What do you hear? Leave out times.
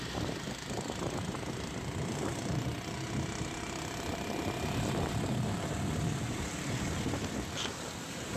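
Heavy diesel trucks driving past one after another, their engines and tyres making a loud, steady rumble.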